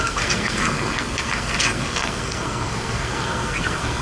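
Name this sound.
bird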